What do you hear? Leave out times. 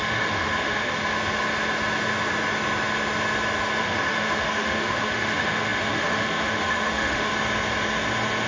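Hot air rework station blowing steadily through its nozzle onto a phone logic board to heat the solder, a steady rush of air with a thin whine over it.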